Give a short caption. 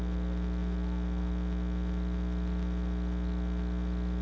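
Loud, steady electrical hum with a buzzing edge that never changes in pitch or level, typical of mains hum in the recording chain. It drowns out the room, and no board-breaking impacts stand out.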